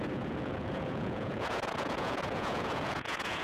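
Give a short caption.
Wind buffeting the microphone on a motorcycle moving at road speed, with the engine running underneath.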